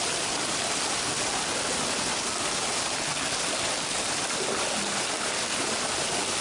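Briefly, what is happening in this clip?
Steady rush of falling or running water.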